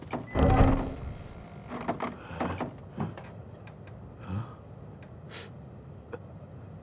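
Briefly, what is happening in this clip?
Old wooden door creaking and knocking as it is shifted open a crack, in several short separate movements.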